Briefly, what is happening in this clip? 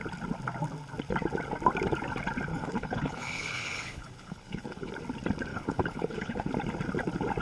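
Scuba diver breathing through a regulator, heard underwater.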